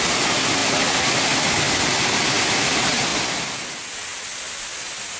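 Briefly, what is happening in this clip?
Steady roar of a tall waterfall, a dense rush of falling water.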